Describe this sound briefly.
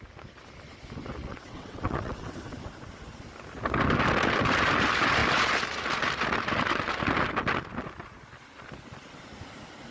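Storm waves breaking and surging against a concrete harbour wall, with the rush and hiss of surf and spray.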